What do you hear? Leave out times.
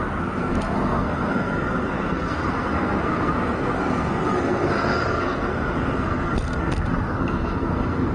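Steady road and engine noise heard from inside a car driving at highway speed.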